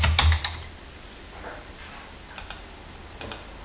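Typing on a computer keyboard: a quick run of keystrokes in the first half second or so, then a few isolated, fainter clicks.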